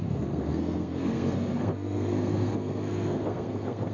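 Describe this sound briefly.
Motorcycle engine running while ridden, its pitch rising and falling with the throttle.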